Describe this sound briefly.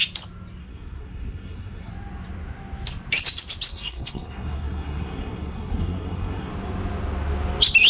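Orange-headed thrush (anis merah) singing loud bursts of rapid, repeated whistled notes.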